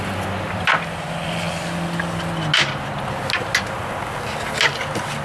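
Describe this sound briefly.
Plywood panels of a small camping trailer's slide-out storage tray being pushed and slid into place, with scattered light knocks and clicks.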